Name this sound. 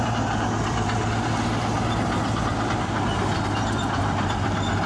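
construction machinery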